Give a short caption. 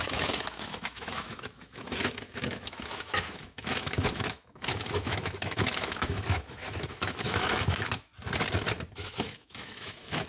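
Plastic snack bags crinkling and rustling as they are handled and packed into a cardboard box, in irregular bursts with a few brief pauses.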